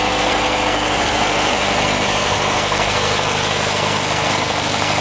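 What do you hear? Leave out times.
Libby Welding 10 kW diesel generator set starting up.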